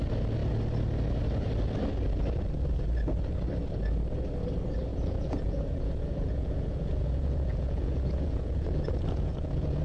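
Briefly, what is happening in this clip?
Jeep CJ7's engine running as it drives a dirt trail, its pitch shifting up and down with the throttle.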